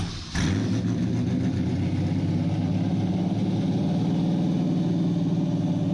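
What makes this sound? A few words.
truck engine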